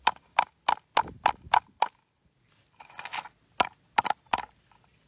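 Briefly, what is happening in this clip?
A cleaver chopping on a wooden chopping board.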